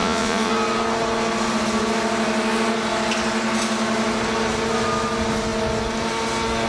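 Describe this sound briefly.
Large mobile crane's engine running steadily as it works its hook and load, a continuous drone with several held tones.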